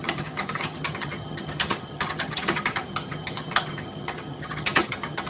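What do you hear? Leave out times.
Typing on a computer keyboard: a run of irregular key clicks at an ordinary typing pace.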